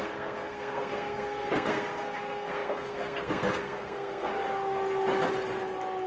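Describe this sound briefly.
Ride noise inside an electric train on Aoimori Railway.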